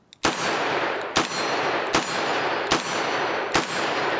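Smith & Wesson Model 327 TRR8 .357 Magnum revolver fired rapidly with full-power Buffalo Bore 180-grain hard-cast loads: six loud shots, the first about half a second in, then one roughly every 0.8 seconds. Each shot echoes on until the next.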